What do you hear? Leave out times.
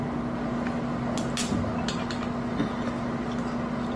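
Cooked shrimp and crab-leg shells cracking and snapping as they are peeled by hand.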